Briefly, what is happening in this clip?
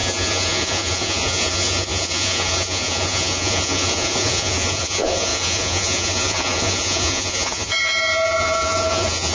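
Stick (SMAW) welding arc crackling and hissing steadily, over a low electrical hum.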